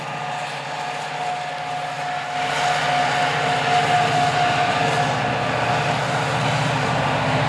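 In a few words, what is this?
diesel locomotive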